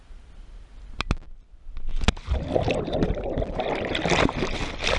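Two quick knocks, then a loud splash about two seconds in as a jumper hits the water, followed by underwater bubbling and rushing as the action camera goes under with him.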